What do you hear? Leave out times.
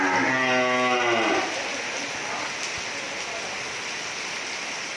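Cattle mooing.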